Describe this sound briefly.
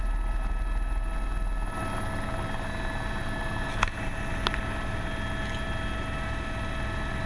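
Helicopter turbine engine and rotor running steadily in flight, heard from inside the cabin: a constant low drone under a few steady whining tones. The tone of the drone shifts abruptly a few times.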